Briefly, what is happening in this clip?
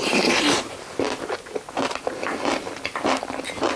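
Close-miked chewing of a mouthful of cream kimchi fried rice, with many small wet mouth clicks and crunches.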